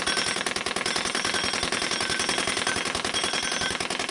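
Suppressed Spitfire submachine gun firing one long, unbroken full-auto burst, a rapid even stream of shots while a 70-round magazine is emptied.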